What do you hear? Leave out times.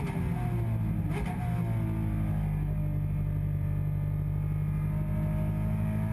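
Ferrari 599XX Evo's 700-plus-horsepower V12 at racing speed, heard from inside the cabin. Its pitch climbs under full throttle and drops sharply at each quick upshift.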